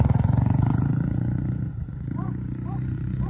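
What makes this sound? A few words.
dirt bike engine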